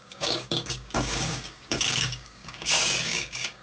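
Miniature plastic pull-back toy car handled on a plastic track: four or five short ratchety whirrs and scrapes with light clicks, separated by quiet gaps.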